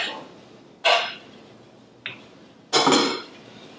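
Kitchen utensils and cookware being handled on a countertop: a clatter about a second in, a small click a little after two seconds, and a louder clatter near the end.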